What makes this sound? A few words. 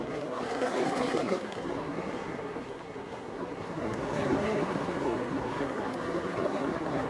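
ocean waves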